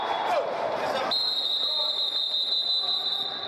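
Indistinct voices echoing in a large indoor sports hall, over a steady high-pitched whine. The sound changes abruptly about a second in.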